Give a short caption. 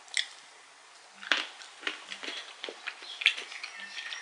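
Roasted peanuts being chewed close to the microphone.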